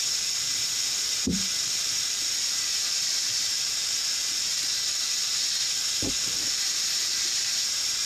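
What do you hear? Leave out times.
A steady high-pitched hiss, with a few short low thumps scattered through it.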